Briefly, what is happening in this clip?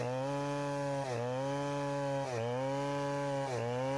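New West 070 two-stroke chainsaw ripping lengthwise through a log under load.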